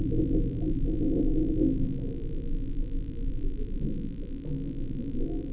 Kaunas, Lithuania, flagpole
High flagpole at Kaunas castle. Geophone contact recording.
Kauno apskritis, Lietuva, 17 August 2021, ~17:00